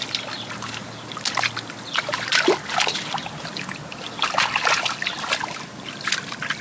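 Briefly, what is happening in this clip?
Dog splashing about in a shallow muddy puddle: irregular sloshing and splashing of water, coming in uneven clusters.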